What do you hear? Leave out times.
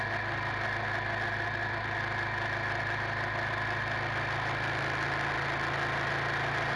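Suzuki V-Strom 650's 645 cc V-twin engine running steadily while riding, heard from low on the front crash bar.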